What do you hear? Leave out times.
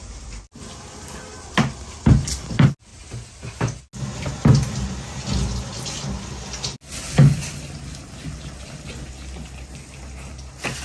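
Food-preparation sounds on a kitchen work table: irregular short knocks and taps from handling dough and utensils over a steady low hum.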